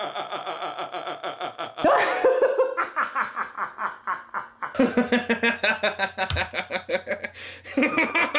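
Men laughing hard, one after another, each in a quick string of ha-ha pulses. The laughter changes voice abruptly about one and a half, four and a half and seven and a half seconds in.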